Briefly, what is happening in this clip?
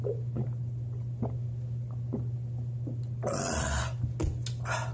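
A man chugging a pint of beer, with faint swallowing gulps.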